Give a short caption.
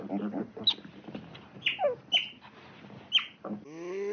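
Otter chirping.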